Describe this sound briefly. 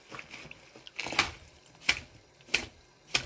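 Handfuls of soaked mugwort being shaken and flicked over a stainless steel bowl to knock the water off.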